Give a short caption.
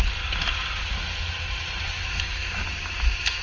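Can-Am Renegade XMR 1000 ATV running low in the background while its winch cable and hook are pulled out and handled, with several sharp metallic clanks and clinks.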